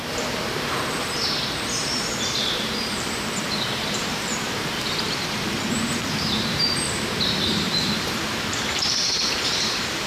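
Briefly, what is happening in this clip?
Woodland ambience with several birds singing and chirping throughout over a steady background.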